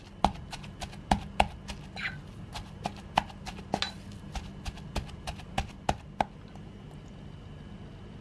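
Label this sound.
mortar and pestle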